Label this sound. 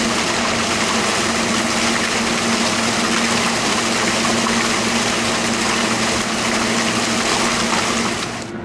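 running water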